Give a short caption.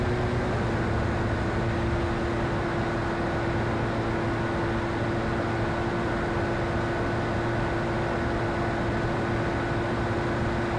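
RC model plane's propeller and motor running steadily in flight, heard from an onboard camera, with rushing airflow over the microphone.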